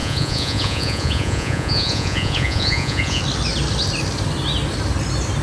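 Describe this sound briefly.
Small birds chirping in many short, quick calls over a steady low rumble.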